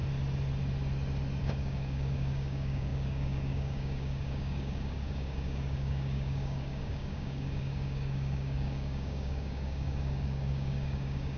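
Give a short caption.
Convair 580's two Allison turboprop engines and propellers droning steadily at approach power on final, heard inside the cockpit, with a low hum that slowly swells and fades.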